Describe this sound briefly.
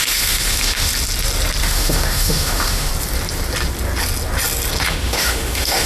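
Bacon and egg sizzling in a small frying pan, with a metal utensil scraping and clicking against the pan as the egg is scrambled.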